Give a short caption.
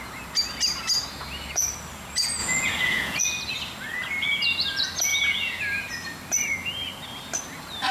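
Wild songbirds singing and calling.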